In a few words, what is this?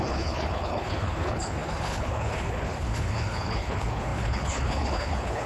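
bird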